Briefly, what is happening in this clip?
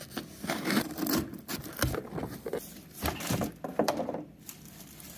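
Cardboard box being unpacked by hand: packing tape cut, cardboard flaps and a moulded pulp-fibre insert handled, and plastic-bagged parts set on a table. It is a busy run of thunks, scrapes and plastic crinkling.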